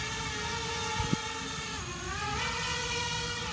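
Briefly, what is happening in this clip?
Hexacopter's six BrotherHobby 2306 2450KV brushless motors whining in flight, the pitch dipping and climbing again several times as the throttle changes.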